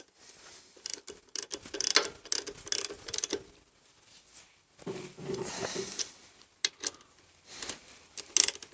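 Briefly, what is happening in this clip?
Hand ratchet wrench clicking in runs of rapid clicks as the bolts of a motorcycle's rear brake caliper are tightened.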